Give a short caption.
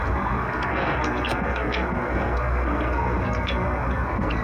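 Eating by hand: scattered small clicks and smacks of chewing, with light taps of fingers picking rice and fried fish from plates, over a faint steady low hum.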